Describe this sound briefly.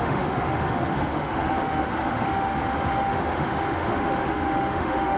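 Osaka Metro 25 series subway train running, heard from inside the car: a steady rumble of wheels and running gear with a motor whine that slowly rises in pitch.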